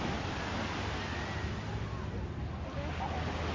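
Small waves washing up and draining back on a sandy beach, a steady wash of surf, with faint voices of people nearby.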